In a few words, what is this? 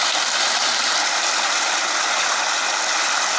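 stream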